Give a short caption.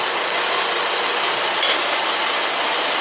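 A steady rushing noise at a building fire, with a few short sharp cracks.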